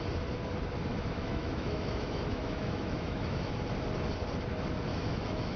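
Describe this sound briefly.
Strong wind noise buffeting a motorcycle rider's microphone at speed, with the motorcycle engine running steadily underneath.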